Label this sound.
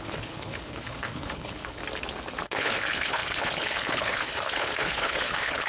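frying food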